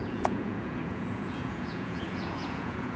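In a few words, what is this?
outdoor ambience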